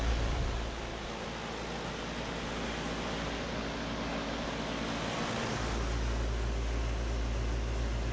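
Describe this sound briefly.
Carrier Comfort heat pump outdoor unit running in heat mode: the condenser fan blowing with a steady compressor hum underneath.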